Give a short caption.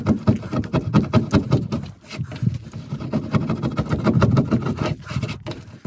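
Plastic trim-removal tool chipping and scraping cured black window urethane off the painted metal of a Nissan NV3500 van's back-window frame: a fast run of scratchy clicks, in spells with short pauses.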